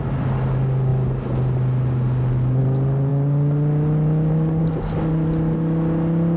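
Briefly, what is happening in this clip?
Tuned Audi R8's engine pulling hard, heard from inside the cabin.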